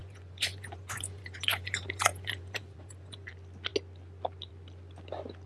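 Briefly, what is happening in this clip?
Close-miked chewing of food from a tteokbokki set: many sharp mouth clicks and wet smacks, over a steady low electrical hum.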